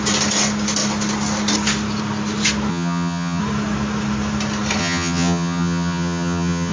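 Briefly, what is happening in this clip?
Steady machine hum with a low tone, with a few light clicks and knocks scattered through it.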